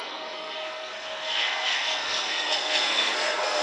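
Airbus A320neo jet engines on final approach to land: a steady rushing hiss with thin whining fan tones, growing louder over the second half as the airliner comes in over the runway.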